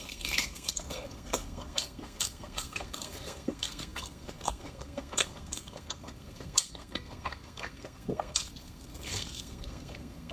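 Close-miked eating: biting into and chewing tender stewed beef rib meat pulled off the bone, many irregular small mouth clicks.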